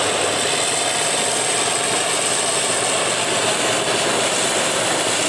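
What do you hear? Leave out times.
A train running on its track, a steady noise that does not let up.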